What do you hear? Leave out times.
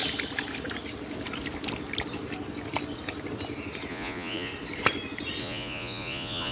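Birds chirping in repeated short phrases over the splashing and slapping of catfish thrashing in shallow muddy water.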